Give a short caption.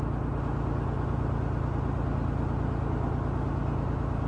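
A narrowboat's diesel engine running at cruising speed with a steady, rapid beat.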